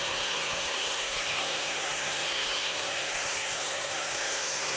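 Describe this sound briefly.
Electric angle grinder with a sanding disc working the edge of a tractor flywheel.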